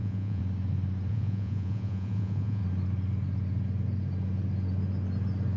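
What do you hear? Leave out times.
Case IH Steiger 9330 articulated four-wheel-drive tractor's diesel engine running steadily under load while it pulls a hay merger, a deep even drone that grows gradually louder and brighter as the tractor comes closer.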